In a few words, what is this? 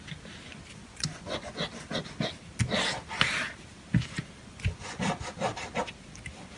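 crayon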